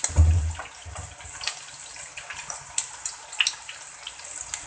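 Breaded chicken fingers and egg strips deep-frying in hot oil in a pan: a steady sizzle with scattered crackles and pops as they turn golden brown. A low thump about half a second in.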